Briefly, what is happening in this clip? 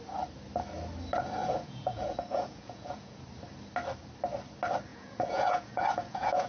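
Wooden spatula scraping and knocking against a metal kadai as thick, sticky sweet mixture is scraped out into a tray: a string of irregular knocks and scrapes.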